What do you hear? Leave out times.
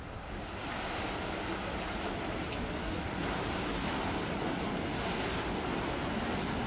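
Paddle wheels of a 1909 steam paddle steamer churning the lake water as the ship pulls away from the landing.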